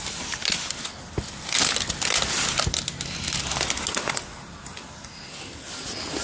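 Dry leaves and twigs crackling and rustling as they are stepped on and handled, a string of sharp crackles that stops about four and a half seconds in.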